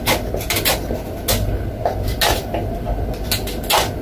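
Chef's knife paring the skin off a hand-held wedge of squash: faint, irregular short scrapes and small clicks, several to a few seconds.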